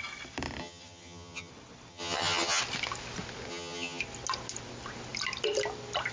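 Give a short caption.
Liquid sloshing and dripping among clinks and knocks of glass: nickel sulfate plating solution handled in glass mason jars.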